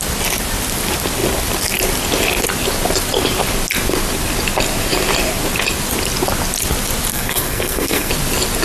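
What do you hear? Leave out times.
Close-up chewing and mouth sounds of a person eating a Yorkshire pudding topped with mashed potato and swede: soft, wet chewing with scattered sharp clicks, a few of them louder.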